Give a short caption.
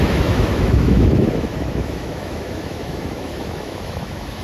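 Ocean surf breaking and washing up a sandy beach, a steady rushing that swells and fades with the waves.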